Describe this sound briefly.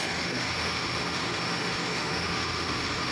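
Electric hair clippers running with a steady buzz while cutting short hair.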